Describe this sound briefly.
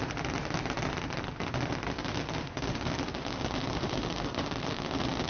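Loud fireworks barrage: aerial shells bursting in rapid, overlapping succession, a continuous run of booms and crackles with no pause.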